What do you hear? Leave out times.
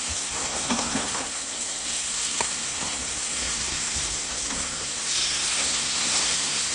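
Chicken sizzling as it grills over a fire, a steady hiss with scattered small crackles.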